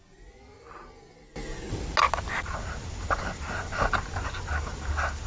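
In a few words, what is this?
rifle handling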